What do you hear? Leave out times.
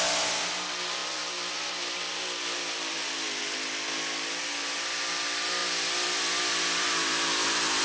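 Supercharged engine of a super modified pulling truck idling steadily.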